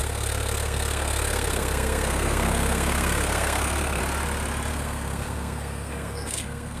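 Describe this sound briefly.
Sonalika 42 HP tractor's diesel engine running steadily under load while pulling a nine-tine cultivator through dry soil.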